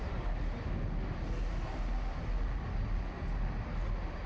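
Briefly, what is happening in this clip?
Class 158 diesel multiple unit running close past on the track.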